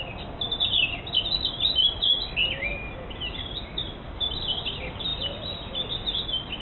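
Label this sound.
songbird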